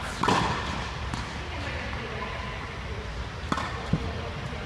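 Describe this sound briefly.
Tennis balls struck by racquets and bouncing on an indoor hard court during a rally.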